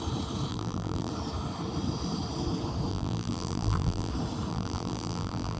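Single-burner propane camp stove burning with a steady low hiss under a cast iron skillet, with one soft click about three and a half seconds in.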